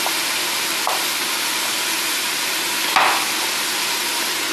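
Food frying in a pan on the stove with a steady sizzle, with a couple of light knife taps on a wooden cutting board early on and one loud clack about three seconds in as the chef's knife is set down on the board.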